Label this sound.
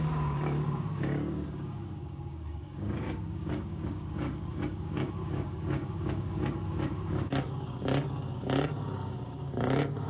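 truck exhaust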